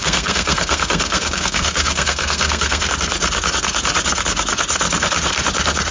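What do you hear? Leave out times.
Side of a coloured pencil rubbed fast back and forth over thin paper laid on a textured object, a quick steady run of scratchy strokes as a texture rubbing builds up.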